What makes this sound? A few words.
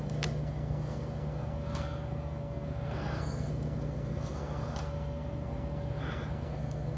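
cable machine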